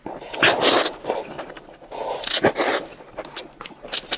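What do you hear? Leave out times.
Close-miked eating sounds: irregular chewing, biting and crunching of food in quick, uneven bursts.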